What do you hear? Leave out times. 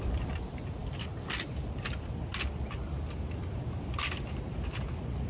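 Metal clicks and clinks from handling a folding camp stove as it is taken from its bag and its legs are unfolded.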